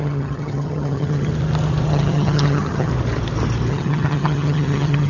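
A steady low engine hum that swells about one and a half seconds in and then holds, over scattered footsteps on gravel and dirt.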